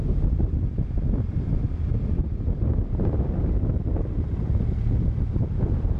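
Wind buffeting a helmet-mounted GoPro's microphone on a moving motorcycle: a loud, steady, low rumbling rush that covers most other sound.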